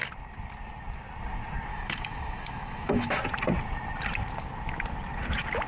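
A few sharp knocks and clacks of a metal fishing spear and gear against a small wooden outrigger boat, the loudest about two and a half seconds in, over a low steady wash of water.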